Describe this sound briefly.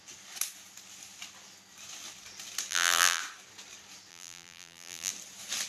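Bubble wrap crinkling and crackling as it is handled and pressed around a wire cage, with packing tape pulled off a handheld dispenser in loud rasping strips.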